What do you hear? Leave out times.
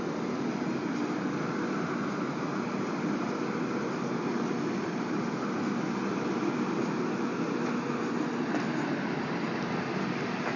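Steady drone like a running engine.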